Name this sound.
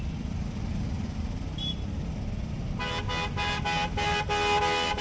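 vehicle horn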